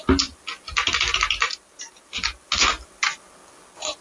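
Typing on a computer keyboard: a few separate keystrokes, a quick run of them about a second in, then a few more spaced-out keystrokes.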